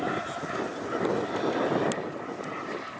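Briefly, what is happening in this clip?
Jet turbine engine of a giant-scale radio-controlled F-15 Eagle model running in flight.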